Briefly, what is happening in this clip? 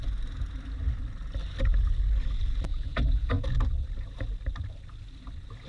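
Wind buffeting the microphone in a low, gusting rumble, with sea water washing around a small outrigger boat on choppy water. There are a few light knocks now and then.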